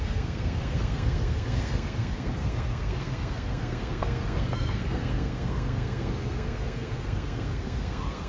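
Steady rushing noise, mostly a low rumble, with no clear event standing out.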